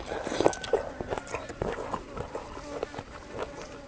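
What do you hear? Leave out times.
Close-miked eating: biting and chewing spicy chicken feet, with irregular crunches and clicks.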